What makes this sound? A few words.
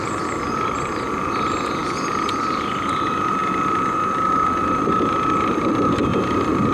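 RC boat motor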